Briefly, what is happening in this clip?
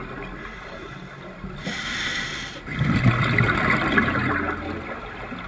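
Scuba diver breathing underwater through a regulator: a short hiss on each inhale.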